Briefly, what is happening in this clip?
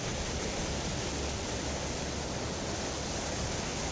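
Surf washing onto a sandy beach.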